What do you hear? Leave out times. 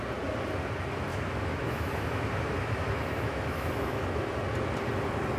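Butter heating in a stainless steel pan over a lit gas burner.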